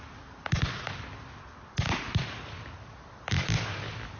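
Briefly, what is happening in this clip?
Fireworks exploding.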